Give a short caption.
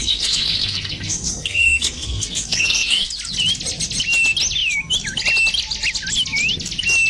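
Loud, dense chorus of many small songbirds chirping, trilling and whistling over one another, a mixed 'sapu jagat' bird-lure recording meant to draw in wild small birds.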